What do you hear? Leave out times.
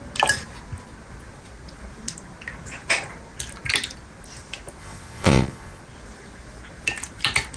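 Scattered clicks and knocks of cooking utensils and dishes being handled.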